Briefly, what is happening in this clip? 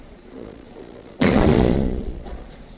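A body landing in a breakfall on aikido tatami mats after a throw.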